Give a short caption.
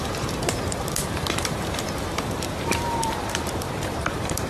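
Wood campfire crackling quietly with scattered sharp pops.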